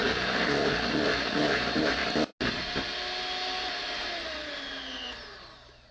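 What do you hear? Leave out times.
Electric hand mixer whipping a thick mixture in a stainless steel bowl, its motor running loud with a rapid, regular pulse as the beaters churn.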